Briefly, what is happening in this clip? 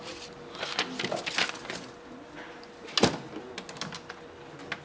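Paper handling and clicks at an office fax machine.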